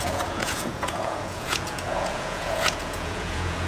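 Small, freshly sharpened scissors snipping into a paper card: a few short, crisp snips about a second apart, over a low steady hum.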